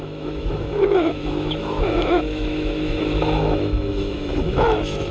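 Sea-Doo jet ski engine running at speed with a steady drone, with repeated splashes of water and spray as the hull crosses the chop.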